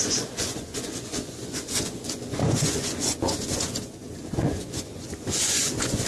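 A six-week-old West Highland White Terrier puppy sniffing and scuffling under a couch on a wooden floor: soft scattered rustles and clicks, with three brief low sounds spaced about two seconds apart.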